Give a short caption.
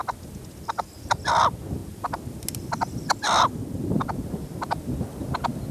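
Red-legged partridge decoy calling from its cage.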